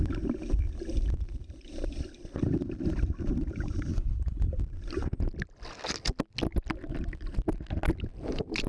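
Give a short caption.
Muffled underwater noise of seawater moving around a waterproof camera held by a snorkeller: a low, uneven rushing and sloshing.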